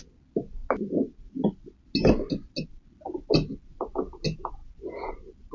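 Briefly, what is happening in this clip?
Metal parts of a milling-machine spindle assembly being handled and fitted by hand: scattered light clicks, clinks and knocks.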